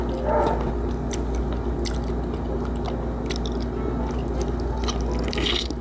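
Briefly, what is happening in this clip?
Close-up wet eating sounds of ripe mango: biting and sucking the soft flesh off the skin.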